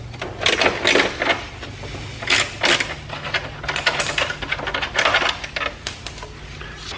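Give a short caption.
Hand ratchet clicking in short runs while the 10 mm bolt and Torx 25 screws holding a car's side body panel are backed out, with taps and clinks of small metal parts in between. A faint steady low hum lies underneath.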